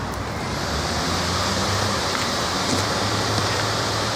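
Steady rumble of distant road traffic with a low, even engine hum underneath.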